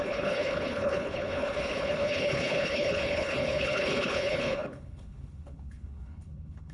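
Firework fountain hissing steadily as it sprays sparks, with a few held tones in the hiss; it cuts off suddenly about four and a half seconds in as it burns out, leaving faint scattered ticks.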